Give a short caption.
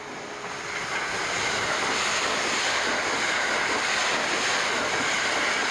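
White electric express train passing at speed on the near track.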